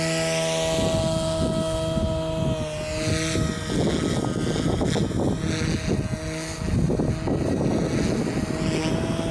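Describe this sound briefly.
SAB Goblin Fireball RC helicopter in flight: a steady, pitched rotor hum with a hissing whine that swells and fades as it moves about.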